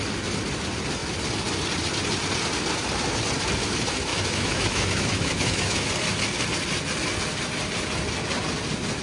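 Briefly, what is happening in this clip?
Sonny's conveyorized car wash tunnel running: spinning soft-cloth brushes working over a foamed car, a steady, continuous machine-and-wash noise.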